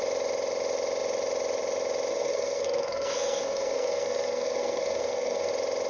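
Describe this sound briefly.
Airbrush spraying paint, driven by a small compressor.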